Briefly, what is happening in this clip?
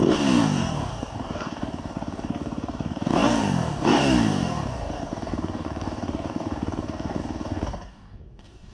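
2024 Yamaha YZ250F's 250 cc four-stroke single-cylinder engine idling steadily.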